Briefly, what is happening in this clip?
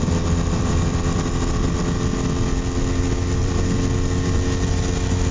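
BMW F800R's parallel-twin engine running at a steady cruising speed, its note holding nearly level throughout, with road and wind noise underneath.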